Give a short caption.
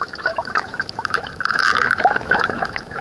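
Sea water sloshing and bubbling around an underwater camera just below the surface.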